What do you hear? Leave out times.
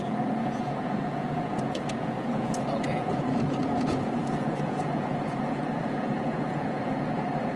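Steady hum of a car heard from inside the cabin, a low engine and road drone with a few faint clicks.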